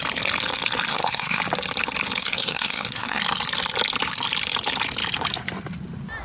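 Water poured in a thin stream into a pan of stew, splashing into the broth. The pour stops about five and a half seconds in.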